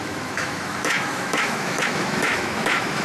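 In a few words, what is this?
street ambience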